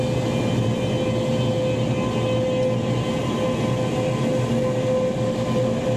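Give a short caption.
Kintetsu 22000 series limited express electric train pulling out of an underground station. A steady whine from its electric drive.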